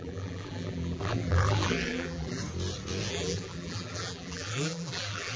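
Several two-stroke dirt bikes revving as they ride past one after another, the engine pitch climbing and dropping with each pass. The loudest pass comes about two seconds in, with another bike revving up near the end.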